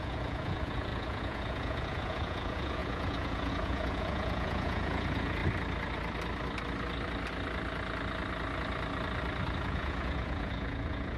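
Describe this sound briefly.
Mercedes-Benz Actros 4140 truck's diesel engine idling steadily, a constant low drone with a hum.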